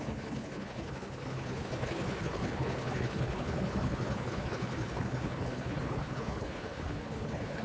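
Case IH 1480 Axial-Flow combine harvester running at harvesting speed: a steady engine hum under the continuous rush of its threshing machinery and the straw and chaff spilling out of the rear.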